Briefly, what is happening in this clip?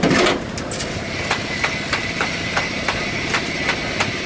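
Hands being washed over a bucket lined with a plastic bag: wet rubbing, splashing and crinkling plastic.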